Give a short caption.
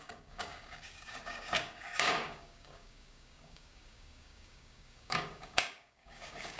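A dull chef's knife slicing a green bell pepper on a glass cutting board: repeated scraping strokes in irregular bunches.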